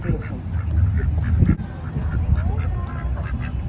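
Domestic ducks calling with short, repeated quacks, several a second, over a low rumble.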